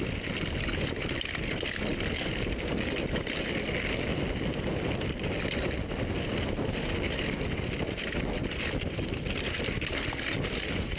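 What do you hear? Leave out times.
Wind rushing over the microphone of a handlebar-mounted camera, mixed with the steady rumble and rattle of a downhill mountain bike riding fast over a rough dirt forest trail, with scattered sharp knocks from roots and rocks.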